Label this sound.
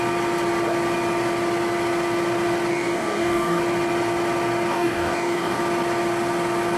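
vacuum cleaner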